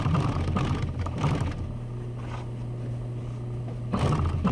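Industrial sewing machine stitching through canvas with a rapid clatter. It pauses for about two seconds midway while a steady hum continues, then stitches again near the end. This is a test stitch after a needle bar adjustment.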